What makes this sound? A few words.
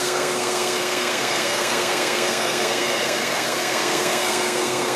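drill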